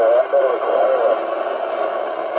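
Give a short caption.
Amateur radio voice transmissions relayed through the International Space Station's FM repeater, heard over the receiver as thin, noisy, band-limited speech. Four transmissions switch on and off abruptly as stations key up and drop off, with short quiet gaps between them.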